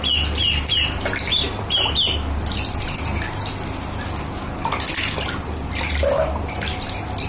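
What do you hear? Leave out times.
Ducklings peeping in quick runs of short, high chirps, with small splashes and drips of water.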